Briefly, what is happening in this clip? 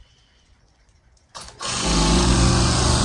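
Cordless 12-volt lithium electric fillet knife running in short bursts as it cuts a fish fillet.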